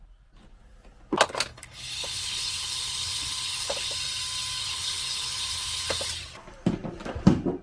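Handheld heat gun running for about four and a half seconds, a steady fan whine and rush of air that starts and cuts off cleanly, aimed at freshly crimped wire connectors. A few clicks of handling come just before it, and knocks as it is set down.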